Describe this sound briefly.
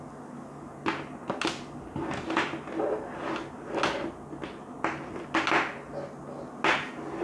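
Plastic cable connectors and plugs of lamp power cords clicking and knocking against a tabletop and each other as the cords are handled.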